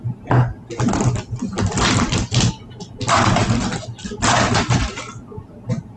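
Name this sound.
foil wrapper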